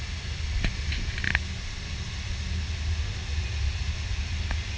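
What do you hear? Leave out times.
Steady hiss of falling water from a man-made waterfall over a low rumble that slowly grows louder.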